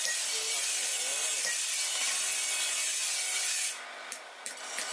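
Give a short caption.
A blacksmith hammering a small steel knife blank on an anvil by hand, over a steady loud rasping noise of metalworking in the forge.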